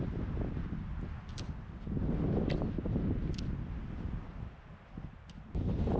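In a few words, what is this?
wind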